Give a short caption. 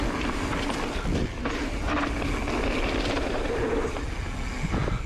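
Transition Smuggler mountain bike rolling fast downhill on a dirt trail: a steady rumble of knobby tyres over the ground with scattered knocks from the bike over bumps, and wind buffeting the action camera's microphone.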